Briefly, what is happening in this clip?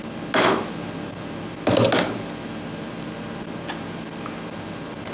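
Computer keyboard keystrokes.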